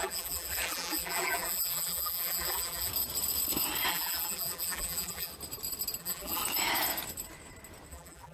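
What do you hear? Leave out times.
Metal tags and harness clips on a dog jingling in uneven bursts as the dog moves.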